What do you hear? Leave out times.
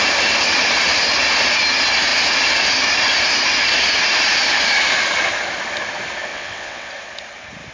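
Express passenger train passing at speed.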